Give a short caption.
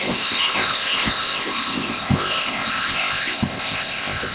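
LSWR M7 class 0-4-4 tank locomotive hissing steam while standing.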